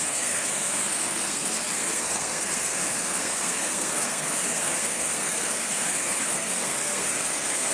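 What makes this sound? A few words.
waterfall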